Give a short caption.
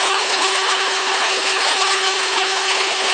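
Vacuum cleaner running steadily: an even rush of air with a constant motor whine, its brush nozzle being drawn over a cat's fur.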